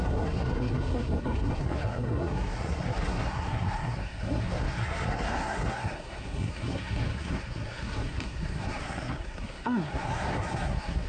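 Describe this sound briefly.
Mountain bike descending a dirt trail at speed: wind rushing over the camera microphone and tyres rumbling over the dirt.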